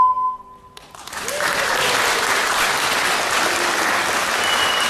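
The last held note of an ocarina, over its accompaniment, fades out about a second in, and then an audience applauds steadily.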